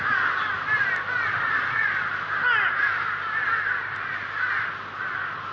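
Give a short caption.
A large flock of birds calling all at once: a dense, continuous chatter of many overlapping chirps.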